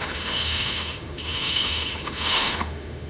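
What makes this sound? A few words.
servo motor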